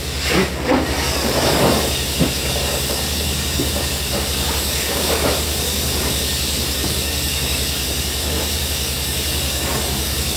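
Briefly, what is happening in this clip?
Industrial vacuum hose running, a steady hiss over a low hum as it sucks up spent blasting grit from the containment floor.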